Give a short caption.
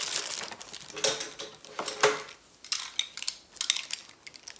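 Plastic packaging crinkling and rustling in irregular bursts, with some tearing, as bagged accessories are unwrapped by hand.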